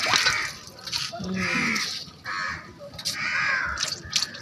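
A crow cawing repeatedly: about four harsh caws, each roughly half a second long, with short gaps between them.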